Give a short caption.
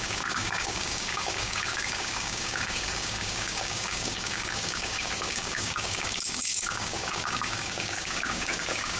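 Battered pork chops frying in a pan of oil: a steady sizzling hiss with scattered pops and crackles.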